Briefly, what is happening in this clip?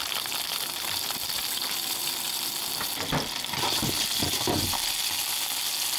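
Garlic and dried red chili sizzling gently in olive oil in a non-stick frying pan.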